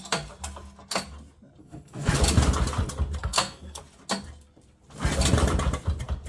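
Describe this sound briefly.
1968 Eaton Viking snowmobile's two-stroke engine being pull-started with its recoil starter.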